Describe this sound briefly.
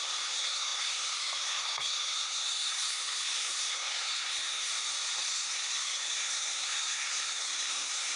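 Large vertical band saw running and cutting through a squared timber: a steady, high hiss of the blade in the wood. A few sharp knocks stand out.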